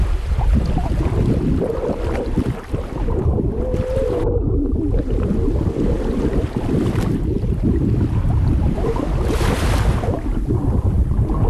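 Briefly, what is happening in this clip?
Shallow seawater sloshing and rumbling around a camera held underwater, heard muffled, with most of the sound low and dull.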